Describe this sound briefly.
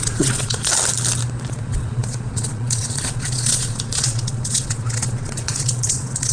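Foil wrappers of Topps Platinum football card packs crinkling and tearing as several packs are ripped open together, in irregular crackly bursts.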